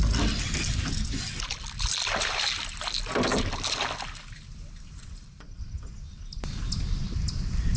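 Water splashing and sloshing as a hooked bass thrashes at the surface beside a small aluminium jon boat, in short bursts over a steady low rumble.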